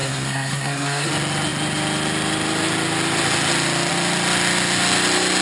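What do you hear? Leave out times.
John Deere 8410 pulling tractor's diesel engine at full throttle, dragging the sled down the track, heard close from an onboard camera.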